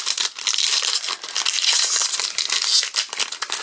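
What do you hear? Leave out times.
A Magic: The Gathering collector booster pack's wrapper being torn open and crinkled by hand: a continuous run of crinkling with many small sharp crackles.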